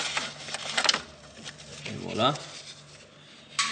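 Hand ratchet clicking rapidly for about a second as it turns the nut holding the diesel fuel filter's bracket, then a short voice sound midway and a sharp click near the end.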